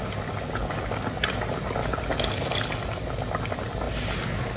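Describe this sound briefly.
A pot of porridge with greens boiling on the stove, bubbling steadily, with a few light clicks.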